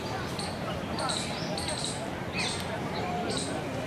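Outdoor wildlife ambience: short high chirps repeating irregularly, about every half second, over a steady background hiss.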